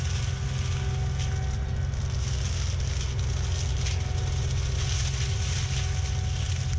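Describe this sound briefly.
ASV RT-120F compact track loader running under load with its Prinoth M450s forestry mulcher head spinning, a steady drone and hum as the drum grinds through dense shrubs. The shredding noise swells and drops as branches are fed in and the head is lifted.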